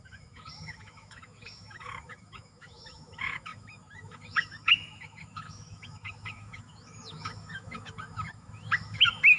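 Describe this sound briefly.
Bulbuls calling: sharp chirps and whistled calls.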